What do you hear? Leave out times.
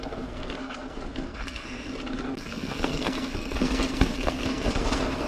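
Orbea Occam full-suspension mountain bike descending a dirt trail: tyres rolling over dirt and roots, with chain and frame rattling and a steady hum.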